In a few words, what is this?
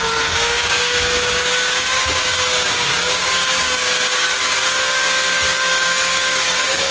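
compressed air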